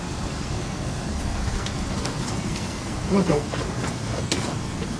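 Steady hiss of a lawn sprinkler spraying water, with a single sharp click a little after four seconds in.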